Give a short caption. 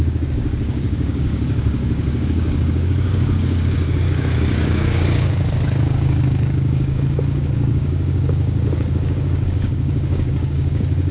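Honda Fat Cat's single-cylinder four-stroke engine running steadily while riding on the trail.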